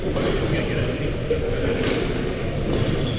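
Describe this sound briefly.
Background chatter echoing in a large gym hall, broken by a few sharp knocks.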